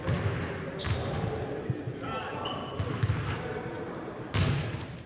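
Basketballs bouncing on a hardwood gym floor, a few irregular thuds several seconds apart, with faint voices in the background.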